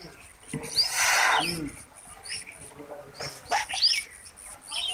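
Small birds chirping over and over in short, rising chirps. About a second in, a loud breathy hiss of air lasts under a second as a man draws hard on a hand-held smoking pipe.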